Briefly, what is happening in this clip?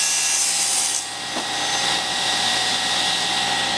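Table saw ripping a thin wooden strip along the fence, the blade cutting with a steady high hiss.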